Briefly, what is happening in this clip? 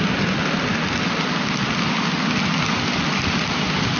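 N-gauge model trains, a Micro Ace 811 series and a Kato 885 series, running on layout track: a steady rushing rattle of small wheels on the rails and motor whir.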